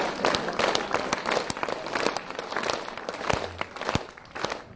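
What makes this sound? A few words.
applause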